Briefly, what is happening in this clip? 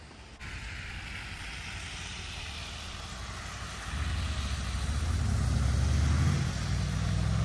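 Cars driving past on a wet, slush-covered road.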